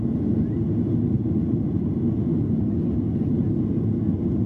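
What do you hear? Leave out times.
Steady low rumble of a Boeing 737-700 in flight, heard inside the cabin: engine and airflow noise from its CFM56-7B engines, even and unchanging.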